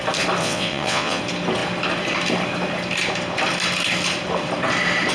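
Two people chugging water from plastic bottles: faint gulping with small scattered clicks and crackles of the bottles.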